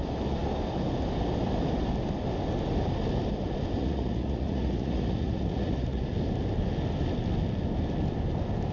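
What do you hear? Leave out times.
Adventure motorcycle engine running under way on a dirt road, heard from the camera on the bike, a dense steady rumble.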